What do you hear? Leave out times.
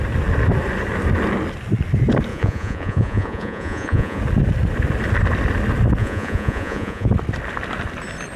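Wind buffeting the microphone over the rumble and rattle of a mountain bike rolling along a dirt trail, uneven and continuous with small knocks throughout.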